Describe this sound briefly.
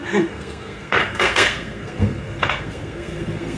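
Plates and cutlery clinking on a table.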